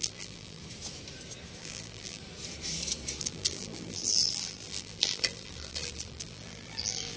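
Irregular clicks, small knocks and short squeaks of hand work on parts around the alternator of a Caterpillar backhoe engine, over a low steady hum.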